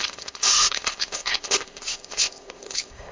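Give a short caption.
A cordless driver runs in short bursts as it spins out an engine's oil pan bolts, mixed with quick metallic clicks and clinks of bolts and tools being handled.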